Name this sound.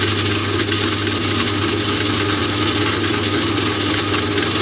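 drill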